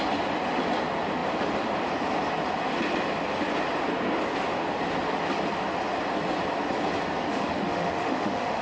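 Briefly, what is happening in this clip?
Shin-Keisei 200 series electric train, an old nose-suspended-motor (tsurikake) type, running steadily along the line as heard from its cab: a continuous drone of motors, gears and wheels on the rails.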